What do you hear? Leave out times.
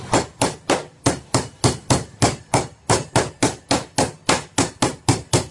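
Metal meat mallet pounding a raw pork chop on a plastic-covered chopping board to tenderise and flatten it.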